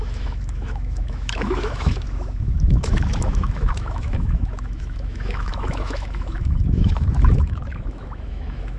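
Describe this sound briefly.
Double-bladed kayak paddle strokes.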